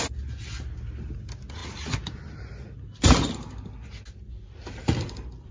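Three separate knocks or thumps: a short one just after the start, the loudest about halfway through, and a weaker one near the end.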